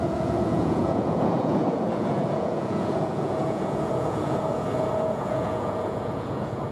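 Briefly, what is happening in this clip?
Class 68 diesel locomotive with its Caterpillar V16 engine passing close.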